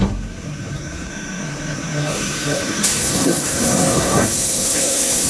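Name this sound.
tram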